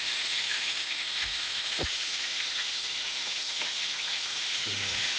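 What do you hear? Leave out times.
Pieces of marinated oxtail searing in hot canola oil: a steady sizzle of frying.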